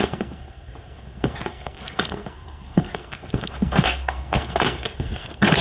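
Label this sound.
handling noise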